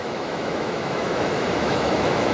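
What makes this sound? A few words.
wind and surf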